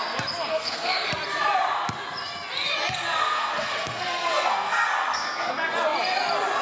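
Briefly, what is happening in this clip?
A basketball dribbling on a hardwood gym floor, with scattered thuds and squeaks of play amid indistinct shouting and chatter from players, all echoing in a large gym.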